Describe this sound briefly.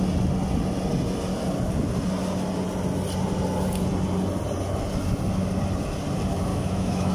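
Kubota crawler combine harvester's diesel engine running at steady high revs as it harvests, a constant droning hum.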